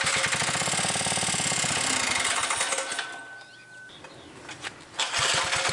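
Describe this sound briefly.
3 hp Briggs & Stratton single-cylinder mini bike engine running in spells, rapid and uneven.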